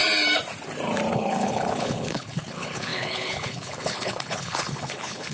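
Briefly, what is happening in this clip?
Pigs at a feed trough.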